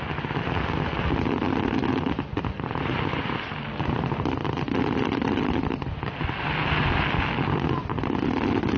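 Fireworks display: a dense crackle of many small pops from bursting shells and glittering crackling stars. It swells and eases in waves every few seconds.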